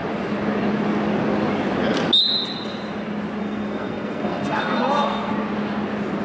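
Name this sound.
whistle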